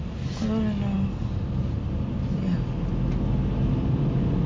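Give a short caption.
A manual car's engine and road noise heard inside the cabin as the car pulls away and gathers speed, growing gradually louder.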